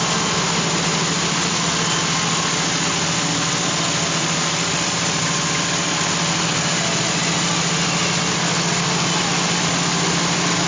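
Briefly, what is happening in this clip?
Abplanalp TFG wet belt grinder running steadily while grinding small aircraft brake pads to thickness: a constant low hum under an even hiss from the abrasive belt and coolant spray.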